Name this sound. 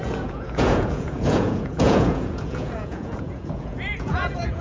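voices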